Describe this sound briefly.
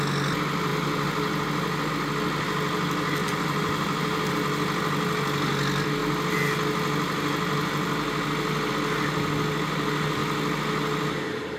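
JCB backhoe loader's diesel engine running steadily.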